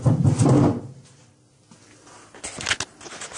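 Sharp clicks and knocks a little under three seconds in, then lighter rattling: the top cover of a Johnson 115 outboard motor being unlatched and lifted off.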